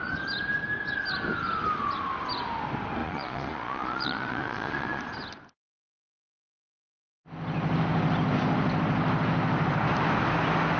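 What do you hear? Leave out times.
Fire engine siren wailing, rising and falling in slow sweeps.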